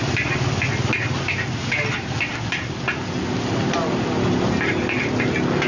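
Metal spatula clanking and scraping against a steel wok as noodles are stir-fried, in quick irregular strikes that pause for a moment midway and pick up again, over a steady low hum.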